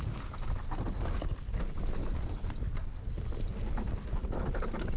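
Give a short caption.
Wind buffeting an action camera's microphone on a moving mountain bike, over the rattle and knocks of a Diamondback hardtail riding rough singletrack, with frequent short clicks and clatters from the bike.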